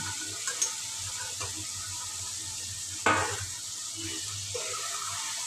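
Fried soya chunks sizzling in roasted masala in a steel kadhai, with a metal spatula stirring and scraping against the pan in short clicks; a louder metal knock comes about three seconds in.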